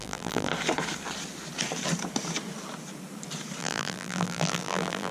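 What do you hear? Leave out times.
Paper pages of a small instruction booklet being handled and turned, giving scattered soft rustles and crinkles.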